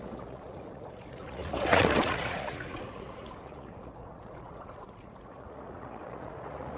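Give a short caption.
Underwater sound of the open sea: a steady wash of water noise.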